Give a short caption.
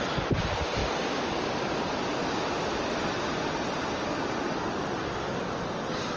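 Steady sound of surf breaking on a sandy beach, mixed with wind buffeting the microphone.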